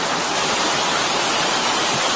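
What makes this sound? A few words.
stream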